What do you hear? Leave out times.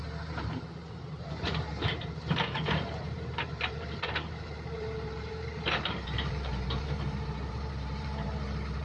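Crawler excavator's diesel engine running steadily while it digs wet mud, with repeated sharp clanks and knocks from the working bucket and arm.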